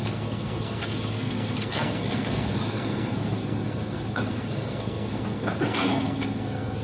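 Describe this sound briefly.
Hydraulic excavator's diesel engine running steadily under load, heard from the cab, with a few sharp snaps and knocks as the bucket works through brush and branches.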